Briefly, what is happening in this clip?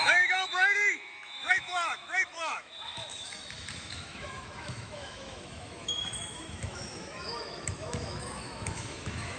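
Basketball dribbling and bouncing on a hardwood gym floor during play, with squeaks and voices from players and spectators echoing in a large indoor gym.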